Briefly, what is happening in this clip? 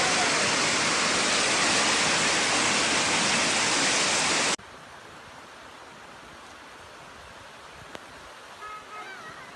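Muddy floodwater rushing in a steady, dense rush of water.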